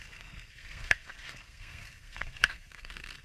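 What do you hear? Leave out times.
Skis scraping and hissing over packed snow on a downhill run, with wind rumbling on the camera microphone.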